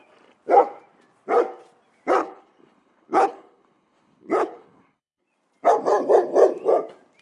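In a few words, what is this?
dog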